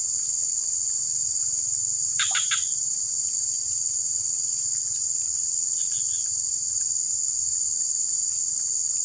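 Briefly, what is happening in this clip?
Steady high-pitched chorus of insects, unbroken throughout.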